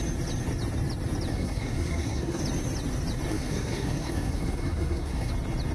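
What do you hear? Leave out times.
Helicopter noise heard from on board: a steady, loud engine and rotor drone with a fast, even ticking beat from the rotor.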